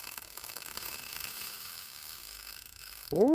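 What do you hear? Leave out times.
Carp spinning reel at work while a hooked fish is played.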